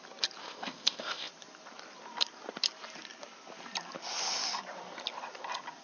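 Close-miked eating of a roasted chicken: chewing with many small wet mouth clicks, and a short crackling tear as the roasted chicken is pulled apart by hand about four seconds in.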